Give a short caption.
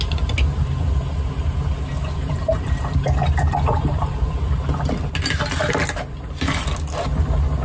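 A pot of pork-bone soup bubbling at a simmer, with a wooden spoon knocking the pot now and then.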